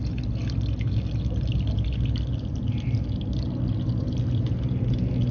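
Two streams of water from plastic tubes splashing and trickling into a water-filled plastic bottle basin of a small recirculating fountain, with many small drip-like splashes, over a steady low hum.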